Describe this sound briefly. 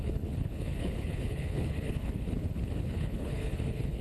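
Motorcycle riding along at road speed: the engine running under a steady, dense rush of wind on the microphone.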